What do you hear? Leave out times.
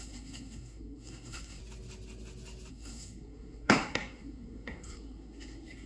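Scattered clicks and knocks of a knife, containers and a plate on a granite countertop, with crinkling of a paper butter wrapper as butter is cut from the stick.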